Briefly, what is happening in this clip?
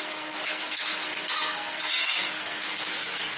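Vegetables sizzling in oil on a steel teppanyaki griddle.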